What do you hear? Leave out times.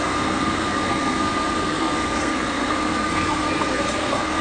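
Small DC motor of a home-made miniature drilling rig whirring steadily as it turns the drill rod into wet mud.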